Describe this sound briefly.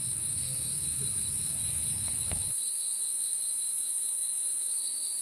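Night insects chirping in a chorus.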